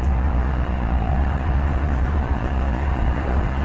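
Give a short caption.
JR West 221 series electric train running at speed, heard from inside the driver's cab: a steady, even rumble of wheels on rail.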